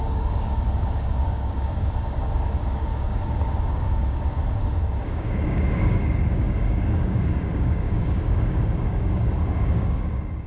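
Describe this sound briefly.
Interior running noise of an SNCB M7 double-deck electric train in motion.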